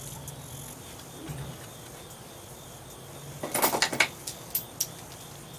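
Insects chirp steadily in the background. About three and a half seconds in there is a short clatter of wood and chain links knocking, then two sharp clicks, as a board and chain are handled at a roof beam.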